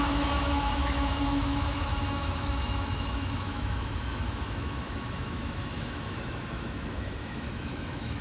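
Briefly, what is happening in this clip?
A CSX freight train's locomotive air horn sounds one long, held chord as the train approaches and passes.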